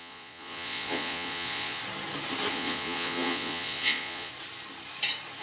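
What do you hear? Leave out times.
Sliced onions and chopped tomatoes sizzling in hot oil in a metal pot, with a steady frying hiss.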